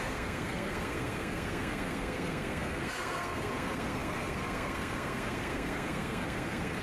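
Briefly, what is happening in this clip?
Electric router running at full speed, its bit cutting a circular hole through an aluminium panel.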